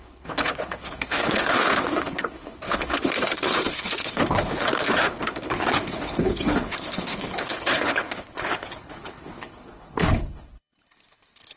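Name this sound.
keys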